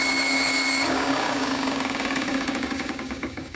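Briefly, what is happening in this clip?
RC car's 13.5-turn brushless electric motor at full throttle, spinning its drivetrain and a dyno roller.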